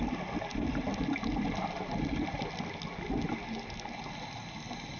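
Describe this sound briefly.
Underwater sound of a scuba diver's breathing through a regulator.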